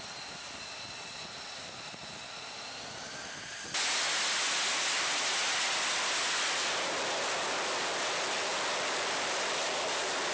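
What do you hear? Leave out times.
F-35C Lightning II's F135 turbofan engine: a whine with steady high turbine tones, switching abruptly to a loud, steady roar of the engine run up to full power for a catapult launch.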